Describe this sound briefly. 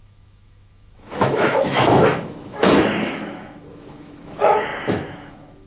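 Bodies thudding and scuffling on a wooden parquet floor during close grappling.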